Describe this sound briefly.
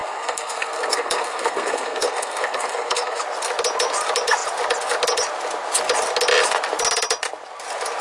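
Time-lapse shop sound: a quick, dense jumble of metallic clicks and clinks from hand tools on a hub puller, while a seized CV axle is worked out of the hub.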